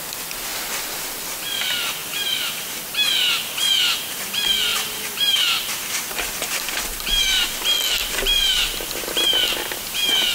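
A bird calling over and over in the woods: about a dozen short, harsh calls, each sliding down in pitch, starting about one and a half seconds in and coming roughly every half second to second. A few faint clicks are heard as well.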